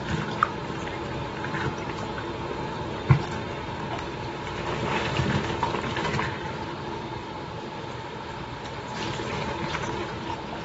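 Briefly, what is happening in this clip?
A thin stream of tap water runs into a sink while a wet green rag is rubbed and squeezed under it, with small squelches and splashes. The whole is faint, with a few sharper clicks scattered through it.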